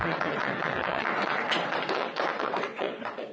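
Audience clapping, a dense patter of hand claps that thins out and dies away near the end.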